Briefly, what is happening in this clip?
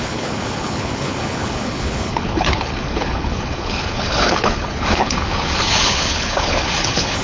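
Steady outdoor hiss.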